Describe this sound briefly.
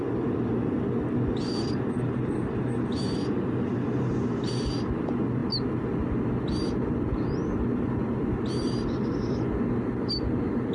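Baby killdeer chicks peeping.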